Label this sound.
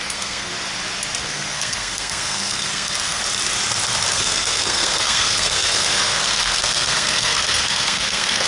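model train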